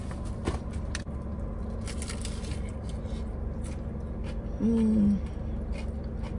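Chewing and biting into crispy fried chicken, with scattered faint crunches and mouth clicks over a steady low hum. About four and a half seconds in comes a brief closed-mouth 'mm', the loudest sound.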